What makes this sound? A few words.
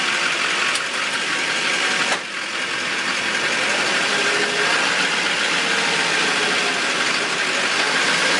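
diesel engine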